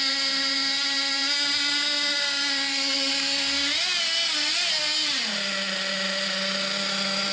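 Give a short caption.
Picco nitro glow engine of a Serpent Cobra 4WD buggy idling on its first run-up, the glow igniter still on the plug.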